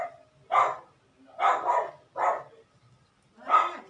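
A dog barking repeatedly, about six short barks with a longer pause before the last one.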